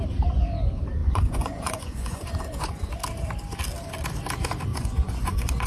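Small screwdriver turning a screw into the plastic underside of a toy CNG auto rickshaw: irregular light clicks and scrapes of the metal tip in the screw head and against the plastic.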